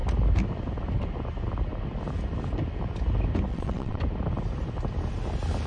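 Inside a car in the rain: the car's steady low rumble, with scattered sharp ticks of raindrops hitting the roof and glass.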